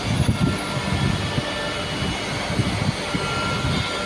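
Vibratory stress-relief exciter motor running at about 3,100 rpm while clamped to a large welded steel ring, shaking the weldment to relieve its residual welding stress. It makes a steady mechanical drone with an irregular low rattle, strongest about half a second in.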